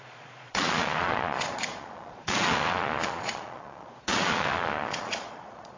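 Three identical gunshot-like booms, about two seconds apart, each with a long fading tail and a couple of faint metallic ticks; the sound cuts off suddenly near the end.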